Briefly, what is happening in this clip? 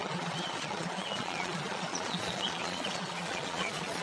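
Stream water running over rocks in a steady rush.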